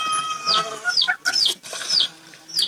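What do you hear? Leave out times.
Chickens clucking and calling, a string of short repeated calls with high falling notes.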